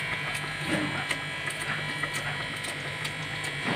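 Steady low electric buzz of a motor running in the background, with faint rustles and soft taps as a handful of chopped fresh coriander is sprinkled over the curry in the pot.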